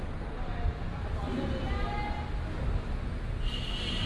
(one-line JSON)
{"title": "武廟市場, Lingya Dist., Kaohsiung City - seafood market", "date": "2018-03-30 11:05:00", "description": "seafood market, Preparing pre-business market", "latitude": "22.63", "longitude": "120.33", "altitude": "15", "timezone": "Asia/Taipei"}